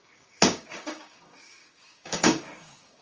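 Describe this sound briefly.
A toddler's plastic ball bouncing and knocking against hard surfaces.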